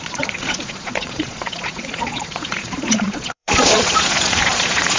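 Batter-coated shrimp deep-frying in hot oil in a pan: continuous crackling and popping. About three and a half seconds in the sound drops out for a moment, then comes back louder and denser.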